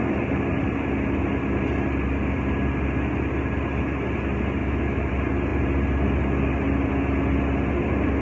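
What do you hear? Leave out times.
Steady mechanical hum and rush of air from a large fan running, with a constant low tone and no bangs or knocks.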